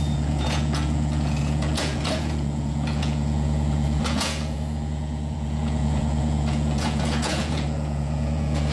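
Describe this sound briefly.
Yanmar mini excavator's diesel engine running steadily while it digs, with irregular sharp knocks and clanks from the bucket and arm working the soil.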